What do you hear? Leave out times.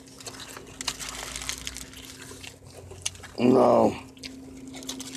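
Aluminium foil and paper taco wrappers crinkling and rustling in hand, in small irregular crackles, over a steady low hum.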